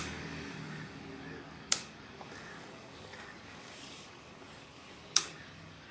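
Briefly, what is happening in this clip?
Four sharp clicks from a motorcycle's left handlebar switch gear being operated, unevenly spaced.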